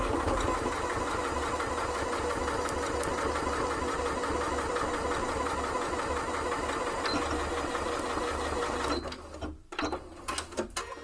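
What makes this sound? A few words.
sewing machine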